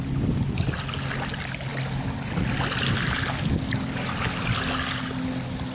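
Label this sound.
lake waves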